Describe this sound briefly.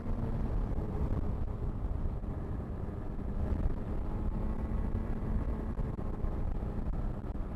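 Snowmobile engine running at a steady cruising speed over a heavy low rumble.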